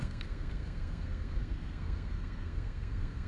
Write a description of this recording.
in the park, Childrens play area, traffic sound, Father and children playing basketball, Binaural recordings, Sony PCM D100+ Soundman OKM II